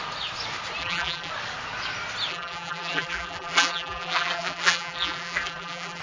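Small birds chirping in many short, high notes over steady low background noise, with sharp clicks about three and a half and four and a half seconds in.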